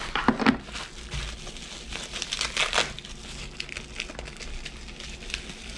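Plastic bubble-wrap packaging crinkling and crackling irregularly as hands handle and pull open the bag.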